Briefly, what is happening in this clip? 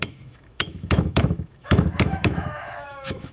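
Large kitchen knife chopping galangal and garlic on a chopping board: sharp, irregular chops with pauses between.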